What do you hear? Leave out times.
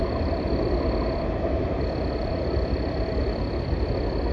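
Night chorus of calling frogs and insects.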